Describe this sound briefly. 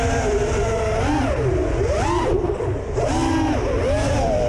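6-inch FPV quadcopter's brushless motors whining in flight, the pitch swooping up and down with the throttle, over a steady wind rumble on the onboard camera's microphone.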